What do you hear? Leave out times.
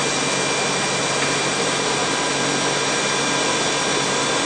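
AH-64E Apache helicopter's twin turboshaft engines running steadily, with several high whining tones over a broad rush.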